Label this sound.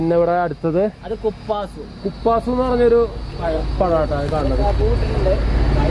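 speech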